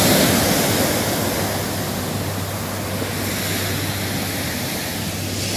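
Pacific surf breaking and washing up a sand beach, a steady roar of water that is loudest at the start and eases a little toward the middle, with wind rumbling on the microphone.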